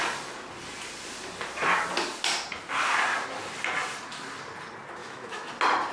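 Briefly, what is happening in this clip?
Hands brushing and rubbing spilled rice grains across a wooden tabletop: scattered scratchy rustles with light knocks.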